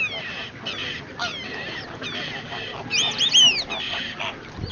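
A flamingo flock calling, a continuous goose-like honking and gabbling of many birds at once, with a louder cluster of calls about three seconds in.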